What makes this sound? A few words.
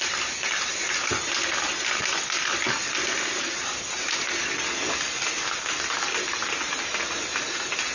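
spray paint can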